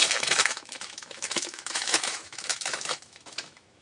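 A shiny foil trading-card pack wrapper being torn open and crinkled by hand. There is a dense burst of crackling in the first second, then lighter, scattered crinkles that die away as the cards come free.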